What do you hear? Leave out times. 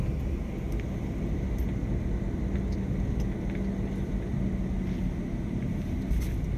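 Car moving on a road, heard from inside the cabin: the engine and tyres make a steady low rumble.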